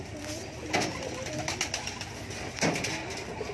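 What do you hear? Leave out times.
A flock of domestic pigeons cooing continuously as they feed, the coos overlapping into a steady warble, with occasional sharp taps scattered through it.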